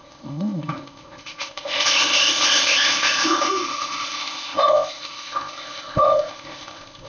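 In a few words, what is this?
bubble gun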